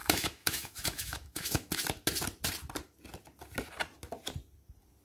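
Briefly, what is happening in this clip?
A tarot deck being shuffled by hand.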